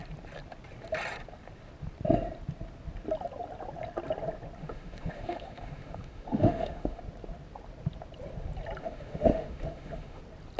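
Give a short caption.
Muffled underwater water sound: gurgling and sloshing.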